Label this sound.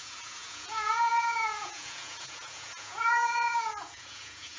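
cat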